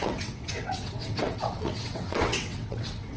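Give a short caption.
A woman's voice talking to a dog, words unclear, with several sharp knocks of feet and paws on a hardwood floor.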